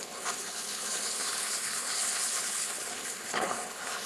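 Sliced onions sizzling faintly in a frying pan with a little oil, a soft hiss that swells and fades, as they start to stew. A light click about half a second in and a sharper, louder clack about three and a half seconds in.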